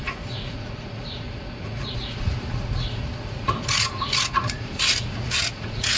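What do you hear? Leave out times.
Socket ratchet clicking in short runs as a bolt on a Mercedes W212 front brake assembly is turned and tightened.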